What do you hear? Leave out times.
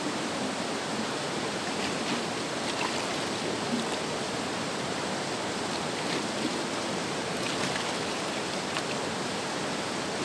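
Hatchet head pounding a wooden stake into the ground.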